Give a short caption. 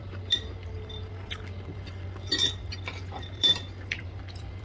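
Metal spoon and fork clinking and scraping against a ceramic plate during eating, in irregular sharp clicks with a few louder clinks, over a faint steady low hum.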